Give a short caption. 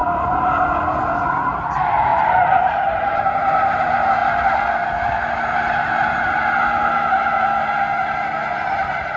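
Car tyres squealing as a station wagon slides sideways in a drift.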